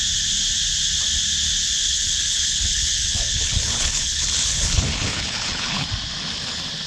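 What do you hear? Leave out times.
Chorus of cicadas in the trees, a loud, steady, shrill drone.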